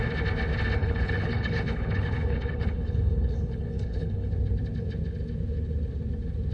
Stazione Topolo 1999, high tension cable, Italy
Grimacco UD, Italy